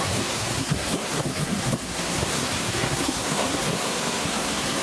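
Steady rushing of falling water, an even hiss with no breaks.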